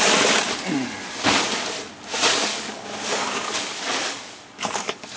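Plastic bags and bubble wrap rustling and crinkling in uneven surges as trash in a dumpster is rummaged through.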